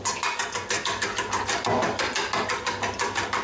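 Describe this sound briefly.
Wire whisk beating two eggs in a small stainless steel bowl.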